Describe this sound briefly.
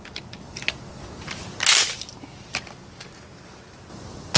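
Mossberg 12-gauge shotgun firing a reduced-charge subsonic slug (9 grains of Red Dot powder).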